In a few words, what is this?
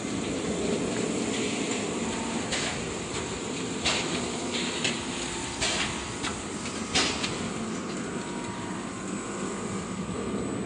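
packaging machine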